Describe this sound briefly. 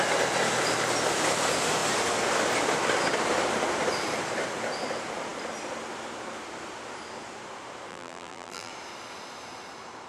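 Metro-North electric multiple-unit commuter train passing through the station at speed.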